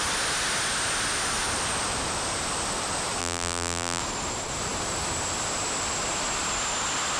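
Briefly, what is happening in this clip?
Zipline trolley running along its steel cable, a high whine that slowly falls in pitch as the trolley slows, over loud wind rushing across the microphone.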